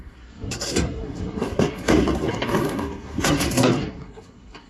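The metal gas heat-exchanger and burner unit of a Truma caravan heater being worked loose and lifted out of its casing: irregular metal scraping and knocking, with a sharp clack a little under two seconds in, dying away near the end.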